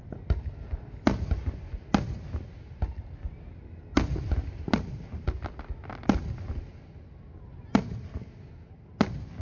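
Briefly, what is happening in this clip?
Fireworks display.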